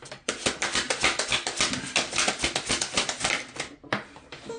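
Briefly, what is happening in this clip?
Deck of cards being shuffled by hand.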